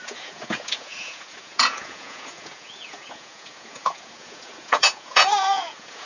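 Metal spoon clinking against metal cooking pots on an open wood fire: scattered sharp clinks, the loudest pair about five seconds in. A short wavering animal call follows right after them.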